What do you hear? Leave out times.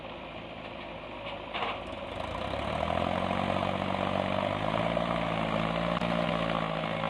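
Diesel engines of a JCB 3DX backhoe loader and a Mahindra tractor running and working under load, the engine pitch rising and falling in the first part.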